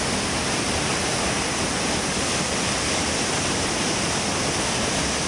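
Loud, steady rush of a waterfall, the white water pouring over the brink of a rock ledge and churning down between boulders, heard close at the lip.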